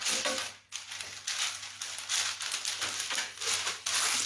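Hands rolling a breadcrumb-coated meatball between the palms: a rustling scrape in quick repeated strokes, louder about four seconds in.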